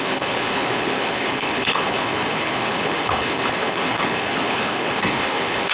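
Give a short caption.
Light plastic clicks and taps from a pick tool working the keyboard's retaining clip on an Acer Aspire One D250 netbook.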